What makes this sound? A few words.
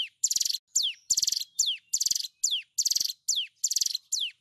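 hill prinia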